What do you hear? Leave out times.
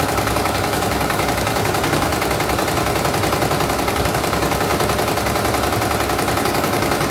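CNY E900 computerized embroidery machine stitching a design: a steady, rapid chatter of needle strokes as the hoop carriage steps the fabric about. It is a test run after a mainboard replacement, and the machine runs without stopping.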